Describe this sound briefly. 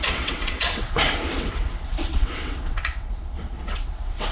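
Scattered light clicks and knocks of plastic containers and a bucket being handled while a litre of epoxy primer is poured off and measured.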